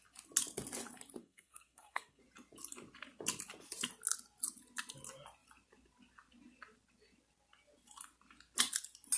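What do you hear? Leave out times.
Close-miked chewing of French fries.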